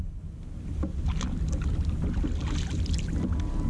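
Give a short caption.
Water slapping against a plastic kayak hull under a steady low rumble of wind on the microphone, with scattered knocks of gear being handled on the deck.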